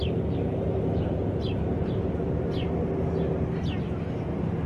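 Steady low engine hum with a bird repeating a short, falling high call about once a second over it.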